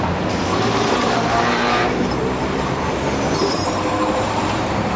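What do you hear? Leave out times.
Street traffic of double-decker trams and buses running, a steady mix of engine hum and road noise.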